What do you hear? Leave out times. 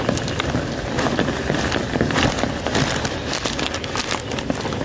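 Steady rain falling, with many sharp clicks of drops.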